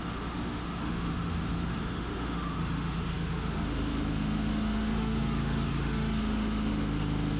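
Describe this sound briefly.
Wood-Mizer LT35 portable band sawmill running, its engine steady under load while the band blade saws through a shagbark hickory log.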